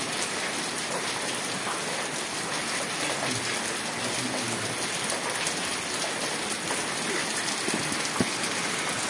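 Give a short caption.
Steady rain falling, an even wash of many small drops with no let-up or change.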